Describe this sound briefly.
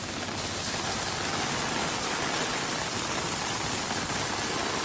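Heavy rain falling steadily.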